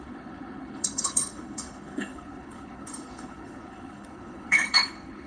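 Wooden chopsticks clinking against a bowl during noodle eating: a cluster of light clicks about half a second in, and two sharper ringing clinks near the end. A steady low background hum runs underneath.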